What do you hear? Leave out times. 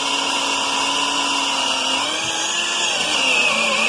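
Electric hand drill with a twist bit boring into the old wooden handle inside a sledgehammer's eye, loosening the wood around the wedge.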